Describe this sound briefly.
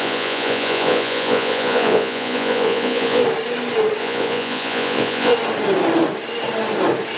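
Electric blender running at speed, blending chopped carrots with water for juice: a steady motor hum and whir whose pitch dips briefly now and then as the blades take the load.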